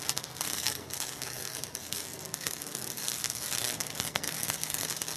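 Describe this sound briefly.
Flux-core wire-feed welder arc crackling steadily as a bead is laid, with a low hum underneath.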